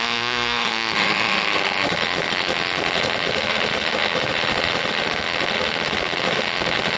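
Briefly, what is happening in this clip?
Jaskolka Mk II 2.5 cc model diesel engine running at high speed on a test stand, with a steady, loud buzz.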